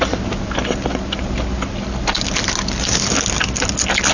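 Close-miked chewing of pepperoni pizza, with soft mouth clicks. From about halfway there are sharper crackly clicks and rustling as a plastic-gloved hand reaches into the pizza box.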